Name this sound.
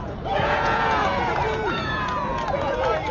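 crowd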